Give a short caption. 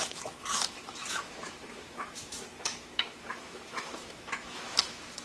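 Crisp, freshly deep-fried acacia flower and crown daisy tempura being bitten and chewed: irregular sharp crunches, with a few longer runs of chewing.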